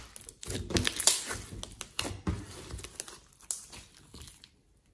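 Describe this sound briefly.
A large batch of glossy slime being squeezed and kneaded by hand, giving wet squelching sounds in quick, irregular bursts.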